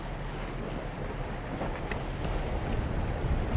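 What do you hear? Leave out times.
Wind buffeting the microphone over a steady wash of harbour water, a low rumbling noise with no clear engine note.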